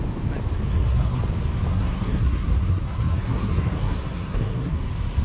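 Wind from a paraglider's forward flight buffeting the selfie-stick camera's microphone: a loud, steady, deep rumble.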